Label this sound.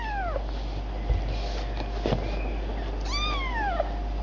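kitten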